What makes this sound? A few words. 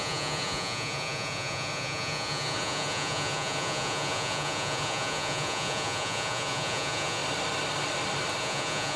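hot air gun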